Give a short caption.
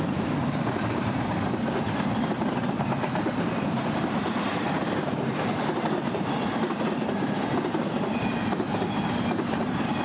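Double-stack intermodal well cars rolling past at trackside: a steady rumble of steel wheels on rail, with scattered clicks.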